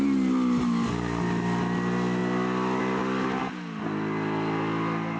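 Hill-climb racing car's engine running hard at high revs, its note holding steady with a slight sag in pitch. About two-thirds through the note drops away briefly and comes back steady.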